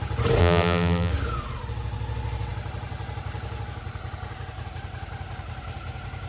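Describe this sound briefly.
Suzuki V-Strom 650XT's 645 cc V-twin engine idling steadily.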